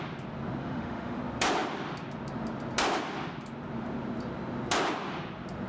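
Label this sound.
gunshot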